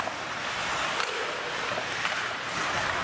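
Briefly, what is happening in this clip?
Ice hockey play on the rink: skate blades scraping the ice and scattered sharp clacks of sticks and puck over a steady hiss of rink noise.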